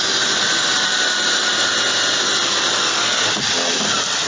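Cordless drill running steadily at speed with a bit grinding around the edge of a hole cut in a plastic kayak hull, widening it slightly. It stops near the end and spins down with a falling whine.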